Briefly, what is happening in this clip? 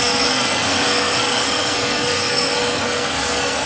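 MD 600N RC helicopter's model turbine engine and electric ducted fan running steadily.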